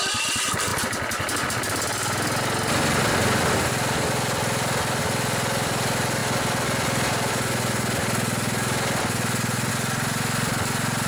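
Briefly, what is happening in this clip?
Kohler Command 14 OHV single-cylinder engine on a riding mower running steadily.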